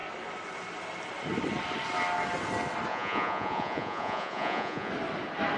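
Lion Air Boeing 737's jet engines at takeoff thrust as it lifts off and climbs away: a steady rushing noise laced with whining tones, growing louder a little under one and a half seconds in.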